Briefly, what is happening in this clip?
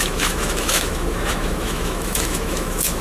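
Hands handling wet lettuce leaves on a cutting board: scattered crisp crackles and rustles of the leaves.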